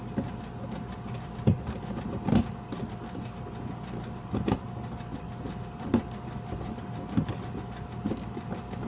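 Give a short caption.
Irregular sharp clicks and clinks of a screwdriver working bolts in a hard plastic wagon bed, metal tapping and scraping against the plastic, over a steady faint tone.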